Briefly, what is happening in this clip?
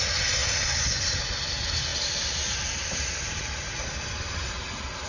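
Narrow-gauge steam locomotive pulling away with steam hissing.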